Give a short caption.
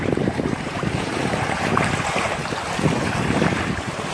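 Wind buffeting the microphone over small sea waves washing at the shore, the noise rising and falling.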